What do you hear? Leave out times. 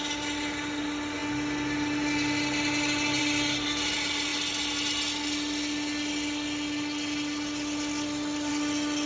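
CNC router spindle running with a steady whine while the bit cuts wood, the cutting noise swelling and easing as the tool moves along its path.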